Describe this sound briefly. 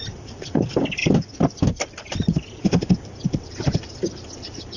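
Irregular wooden knocks and taps as a straightedge and a trim router are set down and shifted on an MDF door panel. The router motor is not running.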